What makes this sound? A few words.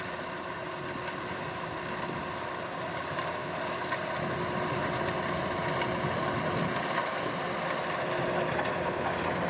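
combine harvester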